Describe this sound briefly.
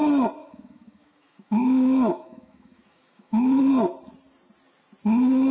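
Adult male orangutan giving a long call.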